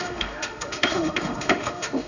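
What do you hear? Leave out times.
Wire whisk stirring water, polymer crystals and food coloring in a glass quart jar, its wires clicking and rattling irregularly against the glass.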